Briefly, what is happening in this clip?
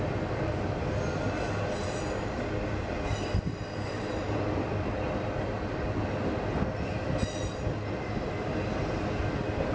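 Freight train cars rolling steadily across a steel girder bridge: a continuous rumble of wheels and car bodies.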